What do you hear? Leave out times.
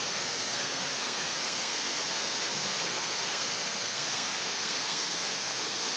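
Water streaming and splashing down the wet rock of a grotto under a waterfall: a steady, even rush of falling water.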